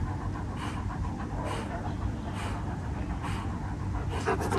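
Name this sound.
dog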